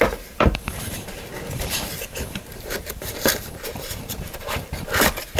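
Hands handling a cardboard box and its black foam insert: soft rustling and scraping of card and foam, with a few light knocks, one about half a second in and another near the end.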